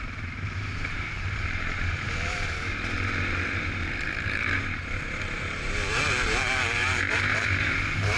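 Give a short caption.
Honda CRF450's four-stroke single-cylinder engine revving up and easing off again and again as the motocross bike is ridden hard round the track.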